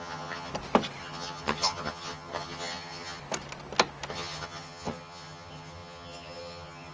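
A series of light, irregular clicks and knocks from hands fitting release cables and plastic parts on a car door panel, over a steady low hum.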